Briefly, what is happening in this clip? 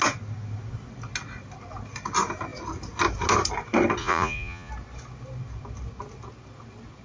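Handling noise: a series of sharp clicks and knocks as an induction cooker's circuit board, with its aluminium heatsink, is lifted and turned over on the bench.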